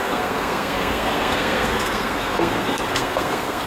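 Steady outdoor background noise with a few short chirps and clicks about two and a half to three and a half seconds in.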